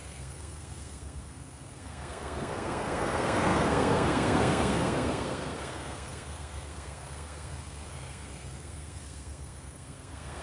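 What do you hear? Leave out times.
Pacific Ocean surf breaking and washing up a sand beach.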